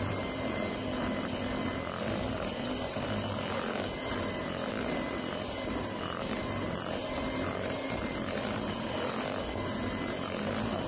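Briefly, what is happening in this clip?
Electric hand mixer running at speed 3, its beaters whipping soft butter in a bowl, with a steady motor whir and irregular clicks and scrapes of the beaters against the bowl.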